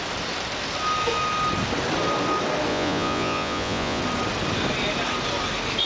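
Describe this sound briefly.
Dense, slow road traffic with bus, truck and car engines and tyres running together.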